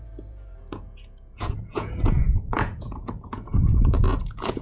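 A cardboard product box being handled and opened by hand: irregular knocks, taps and rustling scrapes of the cardboard, sparse at first and busier from about one and a half seconds in.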